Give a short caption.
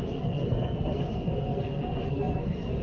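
Lahore Orange Line electric metro train running, heard from inside the carriage: a steady rumble of wheels on the track with a thin high whine that falls slowly in pitch.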